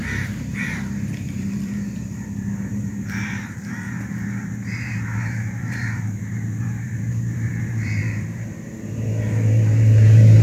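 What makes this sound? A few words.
crow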